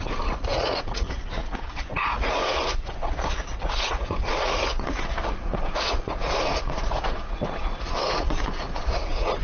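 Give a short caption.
Instant noodles being slurped and chewed close to the microphone.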